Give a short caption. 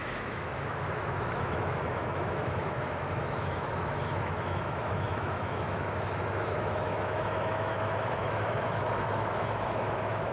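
Insects chirping outdoors in a steady, evenly repeating pulse, over a low steady rumble.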